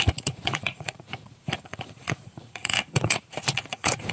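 Makeup brushes clicking and rattling against each other and their holder as they are rummaged through in search of one brush: a run of quick, irregular clicks and taps.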